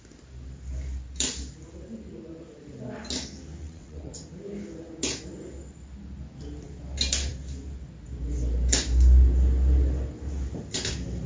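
Close handling noise as gloved hands work acupuncture needles in a patient's back: short sharp clicks about every two seconds over a low rumble that swells about nine seconds in.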